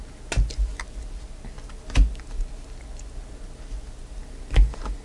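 Panini Prizm chrome trading cards being flipped through by hand: a few sharp clicks and light taps as cards are slid off and set against the stack, the strongest about half a second, two seconds and nearly five seconds in.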